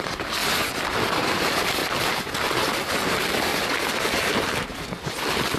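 Hammock fabric and its stuff sack rustling and crinkling as hands pull and handle them, a dense run of irregular crackles.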